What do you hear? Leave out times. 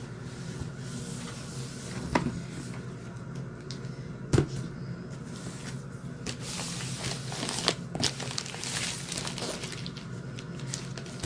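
Plastic poly mailer bag crinkling and rustling as it is picked up and handled, with scattered sharp knocks and clicks.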